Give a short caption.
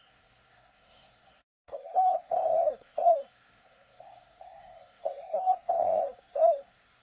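Spotted dove cooing.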